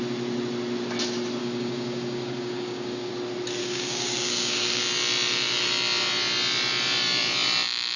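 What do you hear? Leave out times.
AC TIG welding arc on aluminum: a steady electric buzz with many even overtones. A lower steady hum, joined by a hiss, comes first.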